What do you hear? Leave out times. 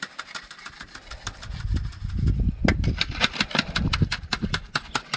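A small engine running.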